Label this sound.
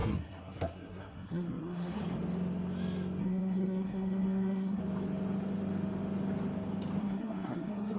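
boat engine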